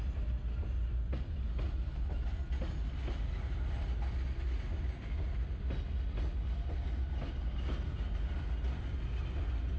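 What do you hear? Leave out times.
Freight train of boxcars rolling slowly past close by: a steady, loud rumble of steel wheels on rail, with frequent clicks as the wheels cross rail joints and a few faint, brief wheel squeals.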